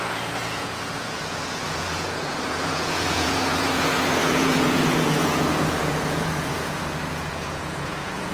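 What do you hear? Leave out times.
Road traffic: several motor vehicles passing in turn.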